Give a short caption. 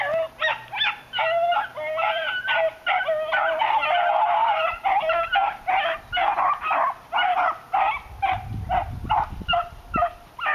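Beagles giving tongue in a dense run of rapid, overlapping yelps and bays, the sound hounds make when running a rabbit's scent.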